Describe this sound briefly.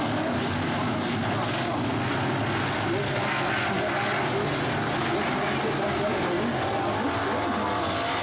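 A field of IMCA Modified dirt-track race cars at racing speed, their V8 engines blending into one loud, continuous drone whose pitch rises and falls as the cars pass through the turns and down the straight.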